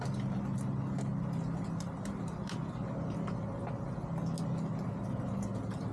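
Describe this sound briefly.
Chickens pecking at feed.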